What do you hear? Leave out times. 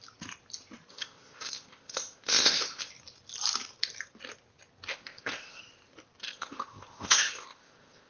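Crisp, dry puri shells (panipuri, served without water) being bitten and chewed.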